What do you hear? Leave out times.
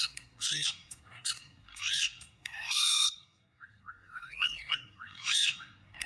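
Indian ringneck parakeet calling over and over: short, shrill, high-pitched squawks in quick runs, with a few brief pauses.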